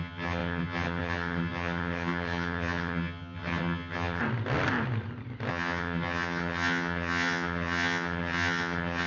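400 cc fuel-injected, water-cooled chopper engine revving through twin chrome exhaust pipes. The throttle is blipped again and again, so the pitch rises and falls about once a second, and there is one bigger, higher rev near the end.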